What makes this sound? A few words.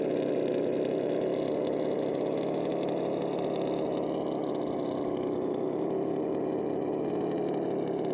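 RC car motor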